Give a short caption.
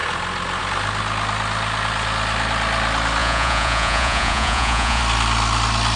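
Dodge Ram's 5.9 Cummins turbo-diesel idling.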